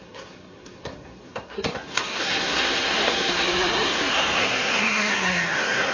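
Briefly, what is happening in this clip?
Countertop blender puréeing cooked tomatoes with oil and shrimp broth. A few clicks as the jar is seated and the controls pressed.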